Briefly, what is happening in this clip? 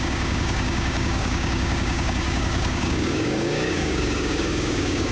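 Aprilia RSV Mille's Rotax V-twin engine idling steadily.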